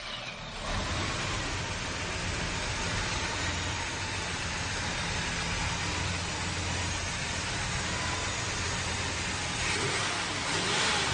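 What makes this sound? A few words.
car engine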